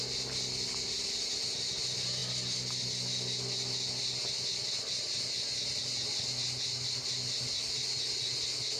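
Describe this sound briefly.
Cicadas singing in chorus: a steady, high-pitched, rapidly pulsing buzz.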